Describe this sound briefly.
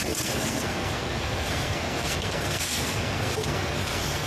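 Lengths of hollow green bamboo knocking against each other and bumping down onto sand as they are laid side by side: about a dozen separate knocks and clacks, irregularly spaced, over a steady hiss.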